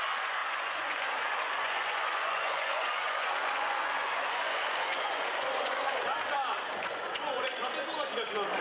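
Audience applauding steadily in a theatre hall, with a few voices mixed in near the end.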